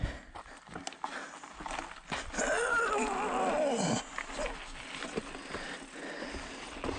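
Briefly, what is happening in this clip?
Bicycle with knobby tyres ridden over a loose gravel desert track: tyre crunch and frame rattle over stones.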